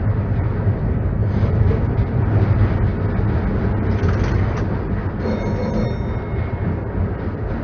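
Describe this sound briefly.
Konstal 803N tram pulling away and picking up speed, heard from the driver's cab.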